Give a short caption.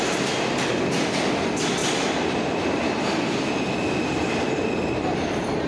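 R160A subway train pulling out of an underground station and gathering speed past the platform: a loud, steady rumble of wheels on rail.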